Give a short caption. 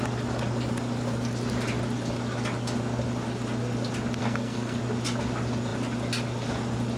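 Aquarium pump and water flow running steadily, with a low hum under a constant wash of noise.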